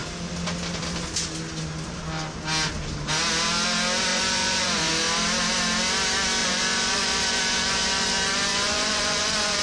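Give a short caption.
Opel Kadett GSi's four-cylinder engine at racing revs, heard from inside the cabin.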